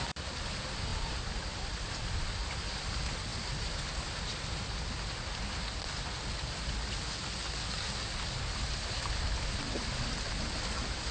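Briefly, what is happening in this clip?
Steady outdoor background noise: an even hiss with a constant high drone and a low rumble underneath, and a few faint ticks here and there.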